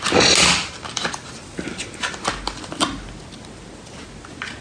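Small cardboard box being opened by hand: a loud scrape of cardboard about half a second in, then a few light rustles and clicks as the inner card tray is pulled out.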